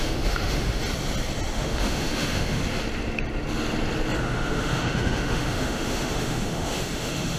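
Steady rushing spray of a flyboard's water jets blasting down onto the lake surface, with a faint low steady hum joining underneath about three seconds in.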